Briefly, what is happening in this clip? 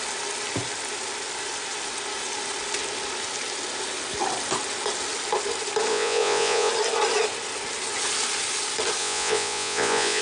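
Chopped onion, garlic, chillies and tomato frying in oil in a stainless steel pot, sizzling steadily while a metal spoon stirs them, clinking and scraping against the pot now and then.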